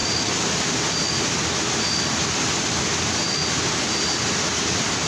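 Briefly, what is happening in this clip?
Steady rush of a jungle waterfall and river.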